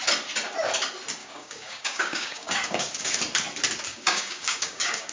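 Dog whimpering and whining in short calls, over a steady patter of small clicks and taps as it moves about on a tiled floor.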